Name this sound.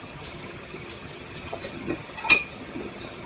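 kitchen utensils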